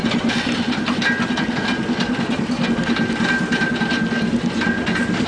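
Old city bus heard as if riding inside: a steady engine drone with a busy rattle of clicks and clinks throughout. It cuts off shortly before the end.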